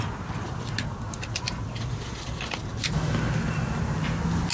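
A few faint, scattered clicks and taps of a plastic tire-sealant bottle and its hose being handled and pushed onto a mower tire's valve stem, the loudest few near the end, over a quiet background.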